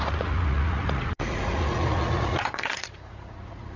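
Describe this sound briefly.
Car tyres rolling slowly over plastic objects on snowy ground, the car's low rumble underneath.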